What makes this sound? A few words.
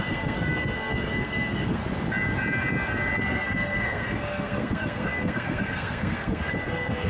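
rumble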